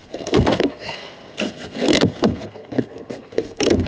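A large cardboard shipping box being handled and opened: a handful of short, irregular scrapes, rustles and knocks.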